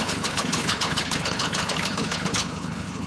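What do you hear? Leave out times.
International 414 tractor engine idling with a fast ticking.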